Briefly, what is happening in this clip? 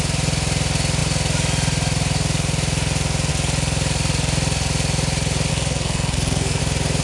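Small gasoline engine of an Economy (Power King) garden tractor idling steadily.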